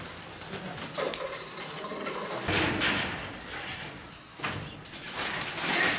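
Racing pigeons cooing in a loft, amid steady rustling and light clicks, with a louder rustling stretch about two and a half seconds in.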